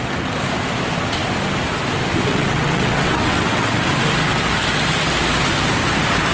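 Steady street traffic noise: engines humming under an even hiss, without a break.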